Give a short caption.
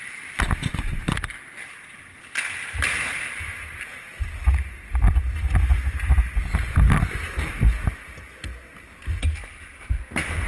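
Hockey rink sounds heard from a camera in the back of the net: skate blades scraping the ice and sharp, irregular knocks of sticks and pucks, with a few low rumbling thumps on the goal.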